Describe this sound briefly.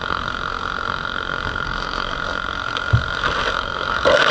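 A steady, high buzzing tone made of several pitches at once, with a fine pulsing texture, running on without a break.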